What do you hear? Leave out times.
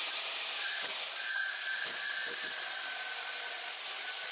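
Wen portable band saw, with its 10-amp variable-speed motor, running and cutting through an aluminium wheel as a steady, high-pitched whine mixed with the blade grinding through metal.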